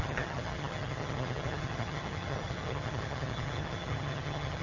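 Pickup truck engine idling steadily, a fast low throb with no change in speed.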